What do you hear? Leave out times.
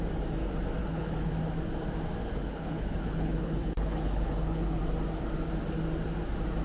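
Steady hum of a crowded MRT train standing at the platform with its doors open.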